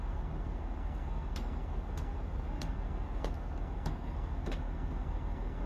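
A hammer strikes the steel log clamp on a band sawmill carriage six times, about two-thirds of a second apart, fixing a large trembesi log in place before the cut. Under it is the steady low hum of the sawmill machinery running.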